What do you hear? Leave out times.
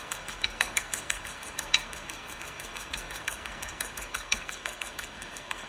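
Eggs being beaten by hand in a ceramic bowl.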